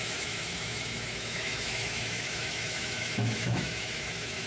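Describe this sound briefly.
Mutton pieces sizzling in hot oil and ghee in an aluminium pressure cooker.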